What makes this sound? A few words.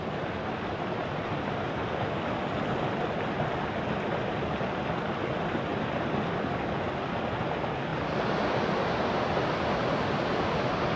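river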